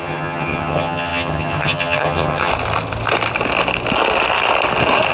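A small plastic bag of wall plugs and screws being handled and pulled open, crinkling, with one sharp click about one and a half seconds in and scattered small ticks after it.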